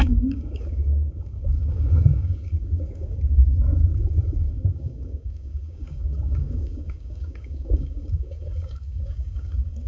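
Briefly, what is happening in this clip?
Muffled, surging low rumble of water moving over a phone's microphone held underwater.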